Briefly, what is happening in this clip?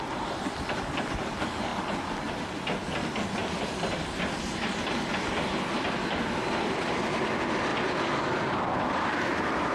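Steam-hauled passenger train rolling past.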